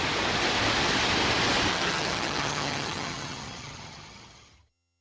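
Fast, turbulent river water rushing over rocks, a steady noise that fades out over the last couple of seconds into silence.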